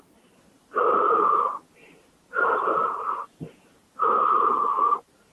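A man's heavy, wheezy breathing while folded in a plow pose, legs over his head: four noisy breaths about every one and a half seconds, each lasting just under a second. A faint tap about three and a half seconds in.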